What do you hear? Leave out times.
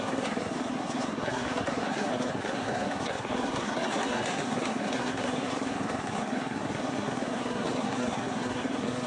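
Cub Cadet 149 garden tractor's single-cylinder Kohler engine running steadily while the tractor pushes snow with its front blade.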